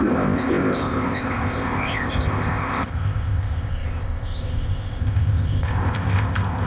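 Birds chirping outdoors, with a steady low rumble through the middle stretch; near the end, footsteps on a paved trail begin.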